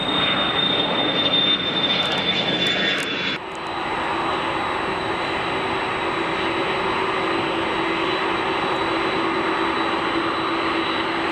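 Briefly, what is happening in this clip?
Boeing 737-300 jet engines (CFM56-3 turbofans) at takeoff thrust. The sound swells as the airliner climbs out overhead, with a high fan whine that slowly falls in pitch.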